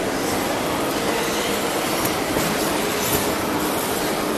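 Radio-controlled 2WD electric offroad buggies racing on an indoor track. Their motors and tyres make a steady whir that blends into the general noise of a large hall.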